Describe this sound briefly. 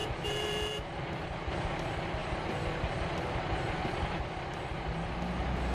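Heavy truck engine running steadily.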